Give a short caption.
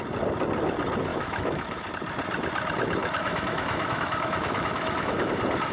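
Single-cylinder diesel engine of a two-wheel walking tractor running steadily with a fast, even chugging, under load as it drives a rotary tiller through wet paddy mud.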